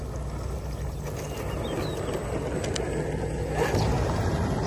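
RC off-road truck driven by a brushed 540-size 35-turn motor, running with a steady low drone from the motor and gearbox while its tyres crunch over dry grass and gravel. It gets louder about four seconds in, as the truck comes close.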